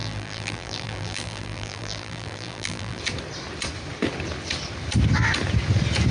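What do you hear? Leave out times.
Manual hedge shears snipping through ficus leaves and twigs.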